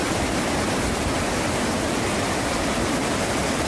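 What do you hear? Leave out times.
Iguazu Falls: a large waterfall's water pouring down in a steady, dense rush.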